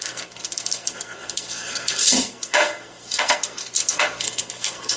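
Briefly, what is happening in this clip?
Boiled noodles being drained at a stainless steel sink.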